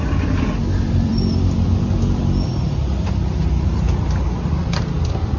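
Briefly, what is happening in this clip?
Steady low rumble of street traffic.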